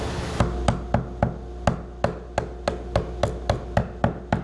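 A quick run of light, sharp taps, about three a second, over a steady low hum.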